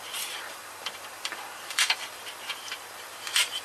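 Sprue clippers snipping plastic model-kit parts off the sprue: two sharp snaps, about two seconds in and again a second and a half later, with light plastic ticks between them.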